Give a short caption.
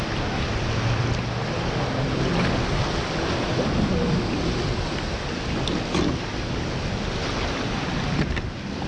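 Wind buffeting the microphone over shallow water lapping at the shore, with a faint engine hum from jetskis passing out on the water.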